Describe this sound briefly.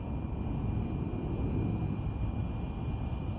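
Outdoor ambience.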